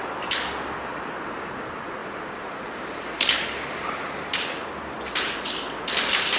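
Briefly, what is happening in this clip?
Airsoft guns firing: a few separate sharp snaps.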